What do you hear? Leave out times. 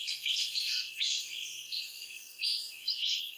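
A chorus of rainforest birds chirping and whistling, many short high calls overlapping in quick succession without a break.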